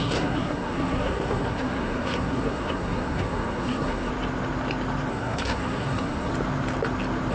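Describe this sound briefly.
A person chewing and lip-smacking while eating rice and embutido by hand, with scattered short wet mouth clicks. A faint steady hum runs underneath.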